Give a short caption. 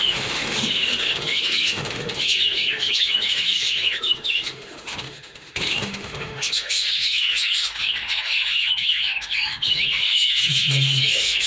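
A flock of budgerigars in a breeding colony chattering and warbling without a break.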